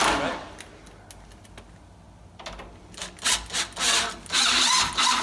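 Makita 18V cordless impact driver turning a screw in the forend of a mortice lock, run in short bursts that start about two and a half seconds in and come quicker and louder toward the end. A single sharp knock right at the start.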